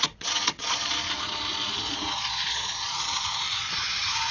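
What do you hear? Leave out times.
Small electric gear motor being handled: a run of clicks and knocks.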